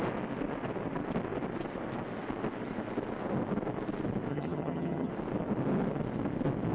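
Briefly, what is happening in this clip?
Heavy rain falling steadily.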